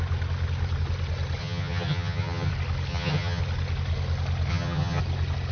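A steady low droning hum with a fast even throb, over the hiss of a running stream.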